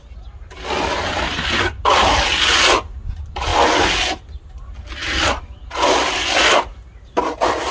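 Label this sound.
plastering trowel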